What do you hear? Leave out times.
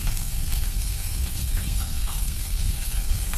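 Chopped onions sizzling in hot oil in a metal kadhai, stirred with a slotted metal spoon that clicks against the pan a few times.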